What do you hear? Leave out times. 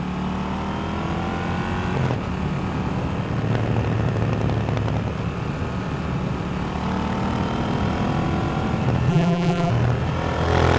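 2018 KTM 790 Duke's 799 cc parallel-twin engine through its stock exhaust, pulling on the road.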